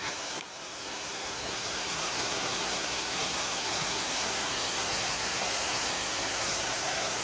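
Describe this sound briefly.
Styhead Gill, a boulder-strewn mountain stream, rushing over rocks and small cascades as a steady wash of water noise.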